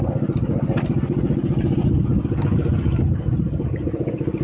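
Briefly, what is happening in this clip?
A small boat engine running steadily with a fast, even putter.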